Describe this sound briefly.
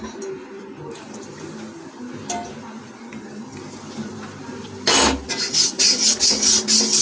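Metal spatula scraping rapidly around a kadhai as a thick gram-flour and ghee batter is stirred and roasted.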